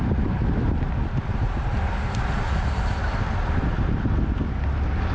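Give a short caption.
Steady, loud wind rush over a bicycle-mounted camera's microphone while riding a road bike at about 23–25 mph.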